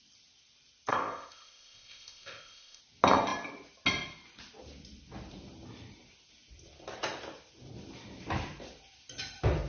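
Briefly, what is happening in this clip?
A knife and a fork clinking and scraping against a plate and a nonstick frying pan as chopped garlic is pushed into olive oil and moved around, in irregular knocks and scrapes.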